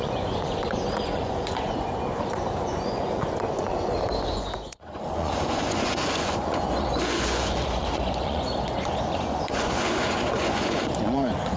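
Steady outdoor background noise with scattered small clicks, broken by a brief dropout about four and a half seconds in, then two louder stretches of hiss.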